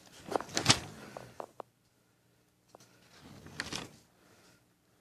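Light rustling and handling noise: a few short rustles with clicks in the first second, a couple of small ticks, then a softer rustle near four seconds.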